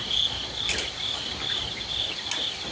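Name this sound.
cricket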